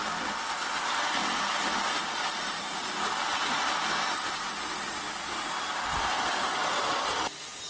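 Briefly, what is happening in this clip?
Electric drill spinning a small abrasive wheel against the steel of an old ammunition box, a steady scouring hiss that swells and eases as the wheel is pressed on and moved.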